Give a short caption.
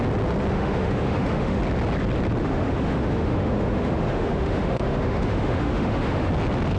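Loud, steady rumble of a moving vehicle, with wind on the microphone.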